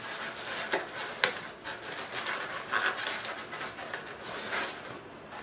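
Hands pressing and rubbing an inflated latex modelling balloon, twisted into a heart, against a wall: irregular rubbing and scraping with a few sharp clicks, the sharpest about a second in.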